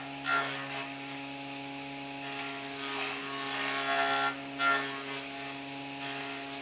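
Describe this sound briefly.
Combination jointer-planer running with a steady motor and cutterhead hum while rough boards are fed through it.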